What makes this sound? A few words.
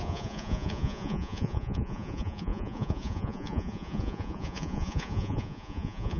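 mountain bike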